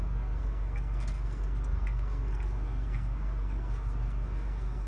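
Steady low hum of a car's cabin, with a few faint small mouth clicks from chewing a rice ball.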